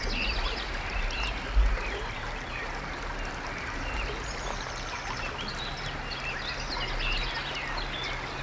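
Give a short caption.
Running stream water with birds chirping and singing, over a steady low rumble.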